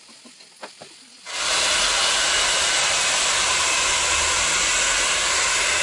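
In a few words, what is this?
hair dryer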